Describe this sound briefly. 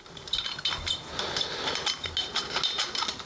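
Golf-club torque wrench turning the hosel screw of a TaylorMade R11S driver to reset its loft sleeve: a run of small metallic clicks and ticks.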